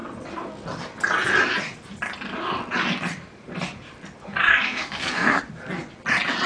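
Dogs growling while play-fighting over a toy, in rough bursts of up to a second that come again and again.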